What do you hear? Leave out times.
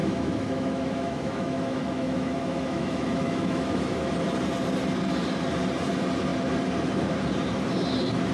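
A train running along the track, heard from inside the driver's cab: a steady hum with several held tones over the rumble and rattle of the wheels on the rails.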